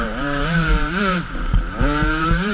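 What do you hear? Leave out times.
Enduro motorcycle engine, close to a helmet-mounted camera, revving up and falling back over and over as the rider accelerates and backs off through the turns of a forest trail.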